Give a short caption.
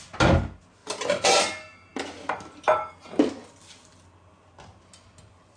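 Kitchenware being set down on a wooden counter board: knocks and clatter, with a stainless steel bowl ringing briefly.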